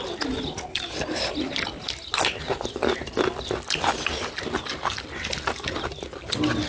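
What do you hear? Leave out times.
Two people eating rice khichdi with their hands: chewing and lip-smacking, with fingers mixing rice on steel plates, heard as a scatter of small wet clicks at irregular times.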